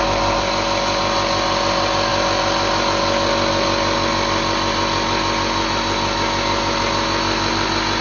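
Air compressor running steadily with a fast, even low pulsing, under the steady hiss of a pneumatic spray gun spraying a GAZelle cab.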